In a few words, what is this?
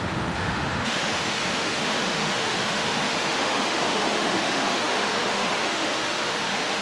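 wind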